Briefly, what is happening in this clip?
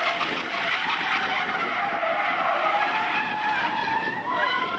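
A car drifting.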